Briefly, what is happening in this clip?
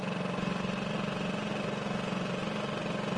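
Small outboard motor pushing an inflatable boat along, running steadily.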